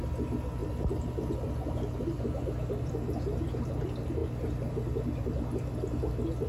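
Aquarium water trickling and bubbling steadily from the tank's filter, a dense quick patter over a faint steady hum. A single sharp click about half a second in.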